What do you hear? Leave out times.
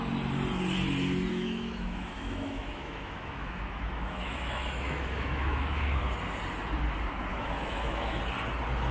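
City street traffic: car engines running and passing.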